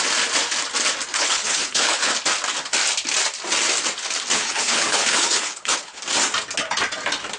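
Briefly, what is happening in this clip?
Plastic bags full of building bricks rustling and crinkling as they are handled and laid out on a table, the bricks inside clicking against each other. The rustling comes in bouts with short pauses.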